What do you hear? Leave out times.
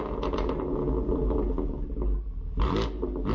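BMW M4 GTS's twin-turbo straight-six revved in short blips at standstill, the pitch rising and falling quickly, with sharp exhaust pops between blips.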